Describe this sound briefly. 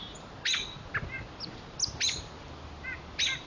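Small woodland birds calling: many short, sharp chip notes at irregular intervals, some coming in quick runs of three or four notes.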